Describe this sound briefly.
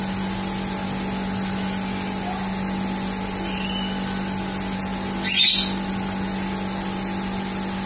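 Steady low electrical hum.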